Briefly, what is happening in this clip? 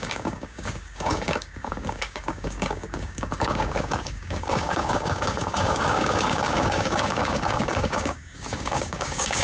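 Hands rummaging in a sequined fabric pouch, crinkling a shiny gold metallic wrapper against the sequins, with scattered sharp clicks and taps.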